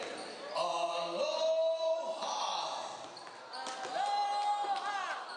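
Basketballs bouncing on a hardwood gym floor in a large, echoing hall during warm-ups, over background voices. Two drawn-out squealing tones of about a second each are heard, one early and one late.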